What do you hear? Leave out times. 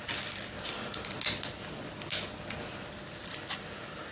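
Plastic Lego bricks clicking as they are handled and pressed together, in scattered sharp clicks with quiet between them.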